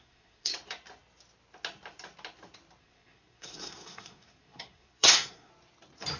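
Metal clinks, taps and short rattles as the Honda XR100's rear axle is worked out through the hub and swingarm, with a louder sharp clank about five and a half seconds in and two more knocks near the end.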